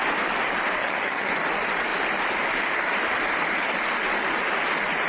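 Studio audience applauding a child's correct answer on a 1948 radio quiz broadcast: a steady, even patter of many hands clapping.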